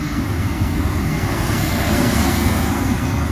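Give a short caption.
A passing road vehicle.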